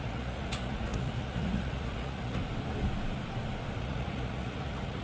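Setra S 415 LE business bus heard from inside the passenger cabin: a steady low diesel engine hum and rolling noise as it drives slowly. There are two brief clicks about half a second in.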